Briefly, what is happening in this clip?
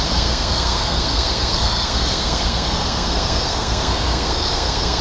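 Wind buffeting the microphone outdoors: a steady low rumble with an even hiss over it.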